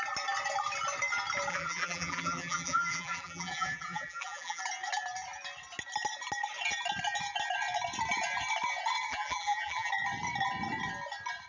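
Many goat bells clanking and jangling together without a break as a herd of goats is let out to pasture.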